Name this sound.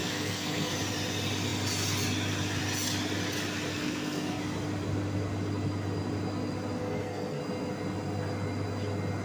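welding arc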